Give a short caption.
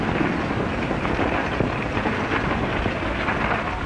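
Horses' hooves clopping and general street bustle, heard as a dense rumbling hiss sprinkled with small knocks, as on an old optical film soundtrack.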